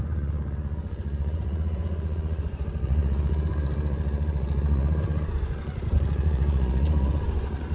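An engine running with a steady low rumble, its loudness dipping and rising again a few times, with a little clatter.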